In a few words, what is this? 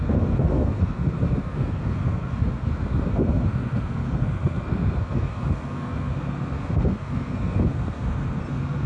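tractor engine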